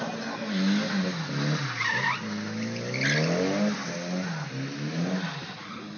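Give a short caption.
Nissan 180SX drifting on wet tarmac.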